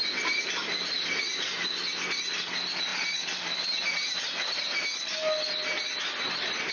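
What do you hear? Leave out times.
John Deere 567 round baler running, its belts, rollers and drive chains turning with a steady mechanical clatter and a high-pitched tick repeating at an even pace.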